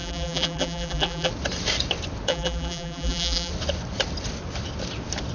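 Irregular light clicks and knocks as a water pump's pulley on a Chrysler 3.2 V6 is rocked back and forth by hand, with a faint low hum underneath. The clicking comes from play in the pump's worn bearing, which the owner takes to be what tore up the timing belt.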